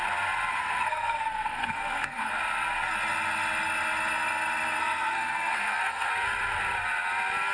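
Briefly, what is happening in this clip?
Race car engine under hard racing load, recorded from on board, its pitch climbing through the gears and dropping sharply several times under braking and downshifts, over a steady rush of wind and spray noise.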